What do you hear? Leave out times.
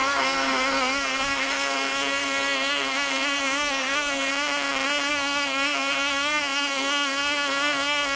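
MP Jet .061 model aircraft engine running flat out on a test stand during break-in, a steady high-pitched buzz that wavers slightly in pitch.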